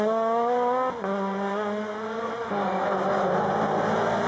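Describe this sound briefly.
Rally car engine driven hard up a tarmac stage and passing close.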